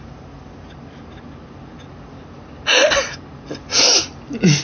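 A man's voice in breathy, non-word outbursts: a sharp gasp-like sound about three seconds in, then two shorter breathy sounds, the last falling in pitch. Before it there are a few seconds of quiet room tone.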